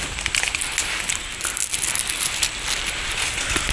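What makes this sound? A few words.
leaves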